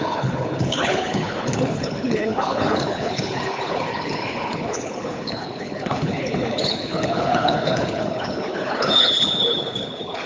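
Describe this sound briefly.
A basketball being dribbled on a hardwood gym floor during a game, with players' and spectators' voices echoing in a large hall.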